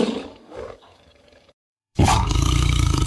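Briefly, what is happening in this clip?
Animal calls: a faint crackling first.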